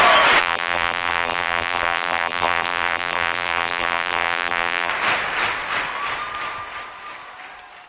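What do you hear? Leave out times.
Audience applause with scattered cheers.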